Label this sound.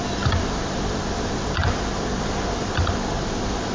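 computer click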